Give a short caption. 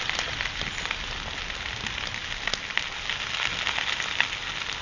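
Beef sizzling and crackling as it cooks.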